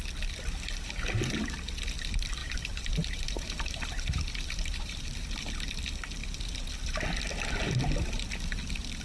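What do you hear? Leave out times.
Underwater sound picked up by a submerged camera.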